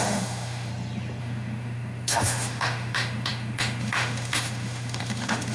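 A low steady hum, then from about halfway in roughly ten sharp metallic clicks and clinks at uneven intervals over about three seconds.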